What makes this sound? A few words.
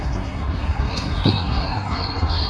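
bird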